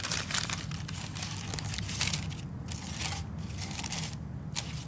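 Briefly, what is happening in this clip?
Baking paper crinkling and rustling as it is pressed and folded into a metal loaf pan.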